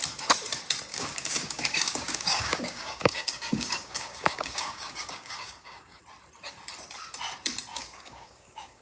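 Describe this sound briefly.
Two Pomeranians play-fighting on a hardwood floor: panting and scuffling, with many short clicks of claws on the wood.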